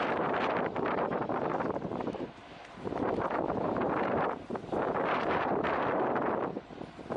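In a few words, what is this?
wind noise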